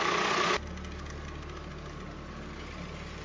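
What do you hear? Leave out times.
A portable band sawmill's engine running steadily at the control panel, its low hum shifting pitch a few times as the controls are worked.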